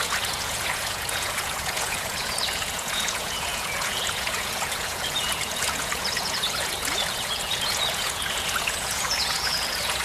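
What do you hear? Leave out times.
Steady trickling, running water like a small stream, with scattered high chirps over it.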